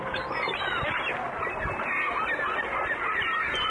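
A flock of gulls calling, many short overlapping cries.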